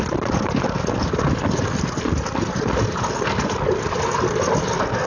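Golf cart rattling and knocking as it drives over rough gravel ground: irregular knocks over a steady low rumble.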